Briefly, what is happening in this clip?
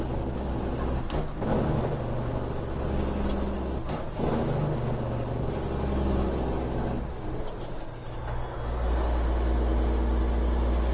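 Straight-piped Caterpillar 3406E inline-six diesel in a loaded Kenworth W900, running steadily under load, with a high turbo whistle rising and falling.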